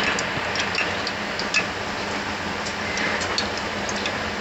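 Refined oil being poured into a hot frying pan: a faint low hiss with a few sparse small ticks and crackles.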